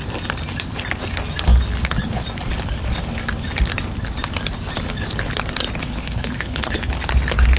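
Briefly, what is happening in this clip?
Several cats crunching dry kibble from a metal tray: a steady, irregular patter of small crisp clicks.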